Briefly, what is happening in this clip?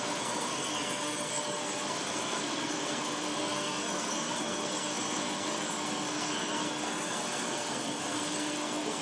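Gallus R 200 B label printing press running.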